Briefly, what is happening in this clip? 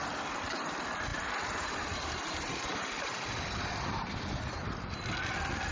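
Electric drivetrain of a 1:5 scale RC Fennek armoured car model running over rough ground.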